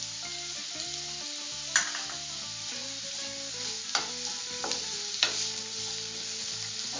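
Carrot sticks and green beans sizzling in hot oil in a kadai while a wooden spatula stirs them, with about five sharp clicks of the spatula against the pan.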